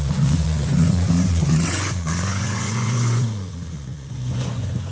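Small old car's engine revving as the car climbs a muddy dirt track, its pitch rising and falling with the throttle. It eases off about three and a half seconds in, then picks up again.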